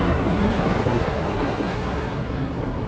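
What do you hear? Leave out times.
Surf breaking on the shore of a rough sea, with wind buffeting the microphone.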